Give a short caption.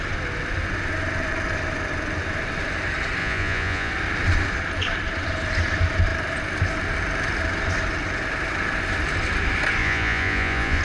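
Go-kart engine running as the kart laps, heard from a camera mounted on the kart, with low rumbling knocks from the chassis shaking the camera.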